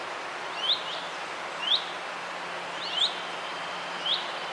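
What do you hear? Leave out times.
Birds in woodland over a running stream.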